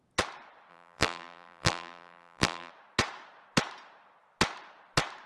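Glock 44 .22 LR semi-automatic pistol firing eight shots in steady succession, a little under a second apart, each crack followed by a short echo. Every round cycles the action without a stoppage.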